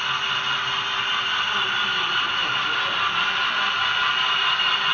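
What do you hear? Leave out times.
HO-scale model Santa Fe Dash 9 diesel locomotive and its freight cars running on the layout track, a steady mechanical whir and clatter that grows gradually louder as the train comes closer.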